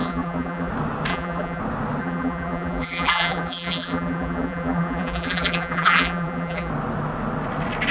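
Four short whirring bursts from the Axial SCX24's small brushed motor and drivetrain, spun up briefly in throttle blips from the radio during a first power-on test of a new ESC. The bursts come just after the start, twice about 2.5 to 3.5 seconds in, and once about 5.5 seconds in.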